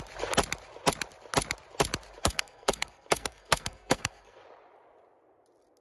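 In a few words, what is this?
pistol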